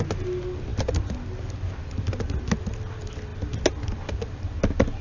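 Computer keyboard being typed on: slow, irregular keystroke clicks over a steady low hum.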